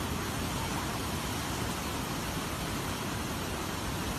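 Turbulent brown floodwater rushing and breaking in standing waves along a river bank, a steady, unbroken rushing noise.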